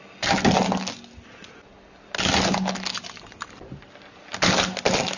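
Hard plastic toys cracking and crunching under a car tyre, three separate crushes, each lasting about half a second to a second.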